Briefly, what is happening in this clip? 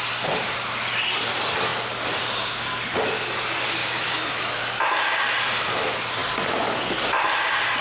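Electric 1/10-scale RC stadium trucks with 13.5-turn brushless motors racing on a dirt track: a steady hissing mix of motor whine and tyres on dirt, with a few sharp knocks.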